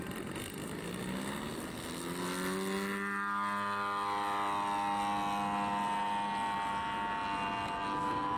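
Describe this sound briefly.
Radio-controlled aerobatic model airplane's engine and propeller.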